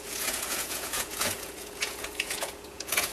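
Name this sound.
stirring stick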